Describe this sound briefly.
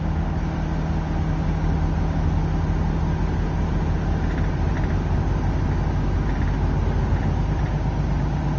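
Volvo FH 500 truck's 13-litre six-cylinder diesel engine running steadily, a low even hum with rumble underneath.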